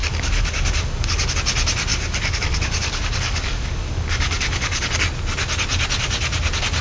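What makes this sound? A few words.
nail file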